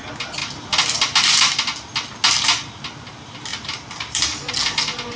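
Small metal spoons scraping and clicking against each other as oat cookie dough is pushed off onto a parchment-lined baking tray, in a few short, irregular scrapes.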